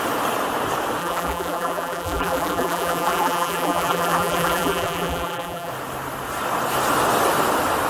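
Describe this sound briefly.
Small Gulf of Mexico waves washing onto a flat sandy beach.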